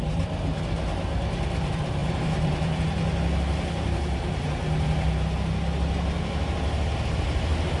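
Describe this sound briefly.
Scania L94UB single-decker bus's diesel engine running as the bus drives along, heard from inside the passenger saloon.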